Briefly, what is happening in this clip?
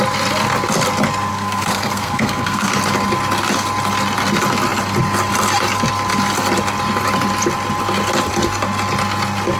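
Electric juicer running: a steady motor hum under constant crunching and crackling as vegetables are crushed and pressed through it.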